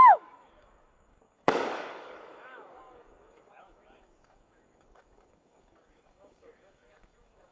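A firework bang sounds just before the start and is cut off by a short, high, rising-and-falling shriek, the loudest sound here. Nearly two seconds in a second sharp firework bang goes off and echoes away over about a second and a half. After that only faint scattered sounds remain.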